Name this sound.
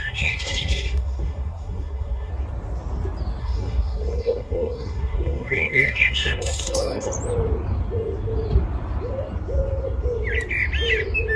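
bird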